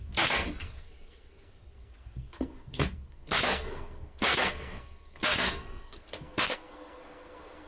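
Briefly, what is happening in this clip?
Irregular knocks, clunks and clicks of boards and tools being handled.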